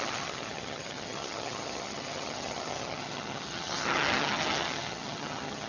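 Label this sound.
ocean waves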